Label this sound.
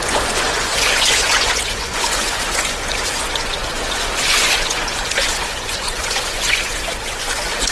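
ocean waves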